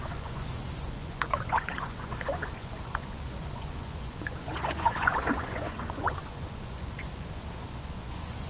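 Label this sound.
kayak paddle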